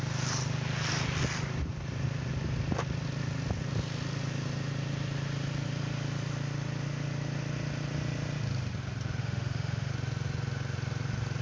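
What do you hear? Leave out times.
Motorcycle engine running steadily while riding, a constant low hum.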